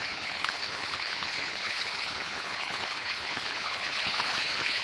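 Steady rushing of a creek in flood, swollen brown water running fast over its bed, with rain falling and a few faint drop ticks.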